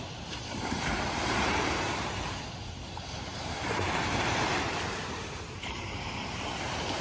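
Small waves breaking and washing up a sandy beach, the surf swelling about a second in and again about four seconds in, with wind rumbling on the microphone.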